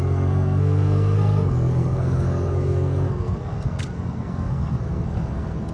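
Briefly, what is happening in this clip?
The 6.4-litre 392 HEMI V8 of a 2023 Dodge Charger Scat Pack, fitted with Dynomax Race Bullet mufflers, heard from inside the cabin under hard acceleration.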